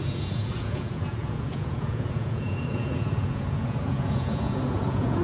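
Insects droning at one steady high pitch, over a continuous low rumble.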